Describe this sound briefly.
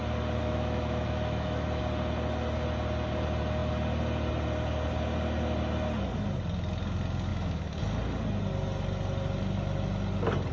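Toyota 7FGU45 forklift engine running steadily while the truck drives and works its mast, with a steady whine over the engine note.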